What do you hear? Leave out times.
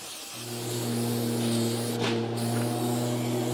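Aerosol spray-glue can hissing as adhesive is sprayed onto a plywood board.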